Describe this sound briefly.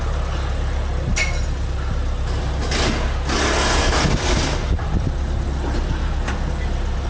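JCB telehandler's diesel engine running steadily, with several bursts of hiss over it.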